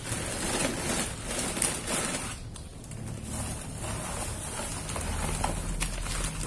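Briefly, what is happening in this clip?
Dry alang-alang (cogon grass) rustling and a clear plastic bag crinkling as handfuls of the grass are stuffed into it, in irregular bouts of handling.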